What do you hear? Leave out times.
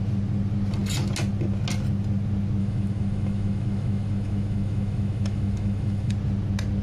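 Scattered small clicks and taps of plastic and metal phone-housing parts as a Nokia N71 is pried apart by hand and its pieces set down on a wooden bench.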